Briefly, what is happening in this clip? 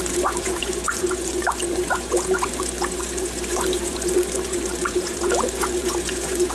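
Aquarium air bubbles rising and breaking at the water surface: a continuous stream of small pops and gurgles over a steady low hum.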